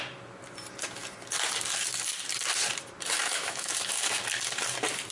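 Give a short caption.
The foil wrapper of an Upper Deck hockey card pack is torn open and crinkled by hand.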